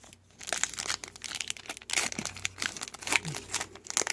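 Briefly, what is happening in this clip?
A cardboard trading-card blaster box is torn open by hand, and foil card-pack wrappers are crinkled and ripped open, with sharp crackling rustles.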